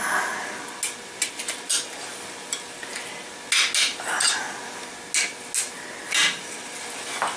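About a dozen sharp, irregularly spaced metallic clicks and clinks from a wrench working the case-half nuts on a Volkswagen air-cooled engine case. The nuts are being brought up to a first torque stage of 15 ft-lb.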